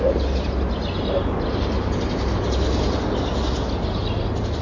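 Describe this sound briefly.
Outdoor ambience: birds chirping now and then over a steady low rumble.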